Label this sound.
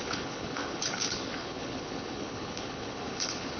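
clutch master cylinder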